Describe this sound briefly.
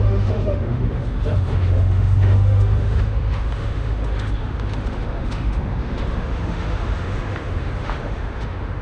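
Indistinct voices of people talking in the background, over a steady low rumble that swells now and then.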